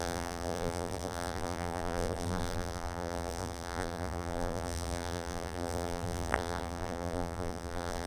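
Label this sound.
wind noise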